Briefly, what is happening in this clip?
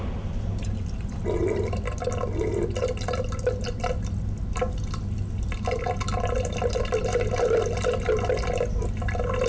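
A man urinating into a porcelain wall urinal, the stream splashing into the bowl.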